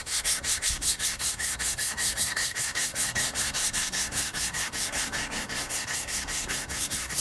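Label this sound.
sandpaper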